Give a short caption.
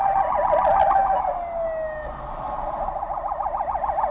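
Police vans' sirens sounding together in a fast warbling yelp, with a few long falling sweeps as the sirens change pattern or wind down, over a low engine hum.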